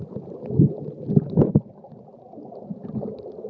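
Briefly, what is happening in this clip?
Muffled water sloshing and gurgling against an iPhone in a LifeProof waterproof case, heard underwater.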